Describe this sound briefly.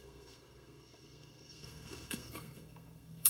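A man sipping hot coffee from a paper cup: a faint slurp, a sharp click.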